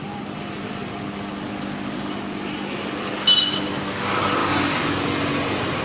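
Steady low hum, like a distant engine, under a faint background hiss. About halfway through comes one short, high squeak, followed by a swell of hiss.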